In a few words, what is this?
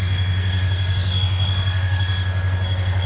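freight train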